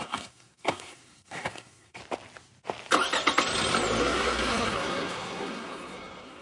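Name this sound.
footsteps, car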